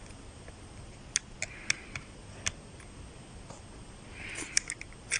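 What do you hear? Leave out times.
Mostly near silence with a few faint, sharp clicks.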